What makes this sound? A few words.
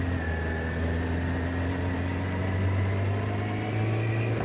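motorcycle engine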